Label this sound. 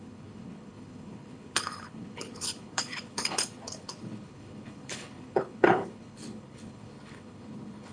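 fork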